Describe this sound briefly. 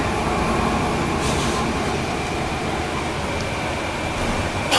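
Inside a 2012 NABI 40-SFW transit bus near the rear, its Cummins ISL9 diesel engine and road noise droning steadily as it drives, with a faint high whine held throughout.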